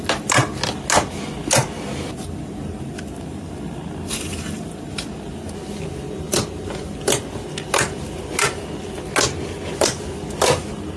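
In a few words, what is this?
slime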